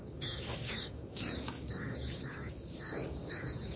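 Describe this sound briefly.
Swiftlet calls in a swiftlet house.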